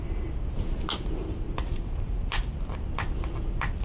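Four sharp clicks from the phone and its packaging being handled, the first two louder, spaced about a second apart, over quiet room tone.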